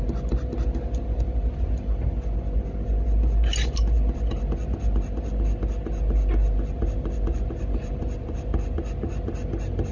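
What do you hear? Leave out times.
Colour pencil scratching on textured watercolour paper in many quick, short flicking strokes, faint throughout.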